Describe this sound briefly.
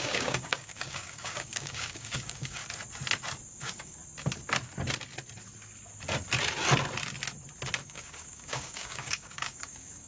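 Chipping and scraping at the edges of a cast Portland cement leaf with a hand tool: an irregular run of sharp taps and scrapes on hardened concrete. A steady high insect drone carries on underneath.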